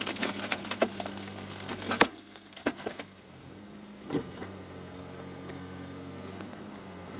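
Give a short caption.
A machine engine hums steadily under two spells of irregular cracking and crunching as the old steel-reinforced concrete sewer pipe breaks up during pipe bursting.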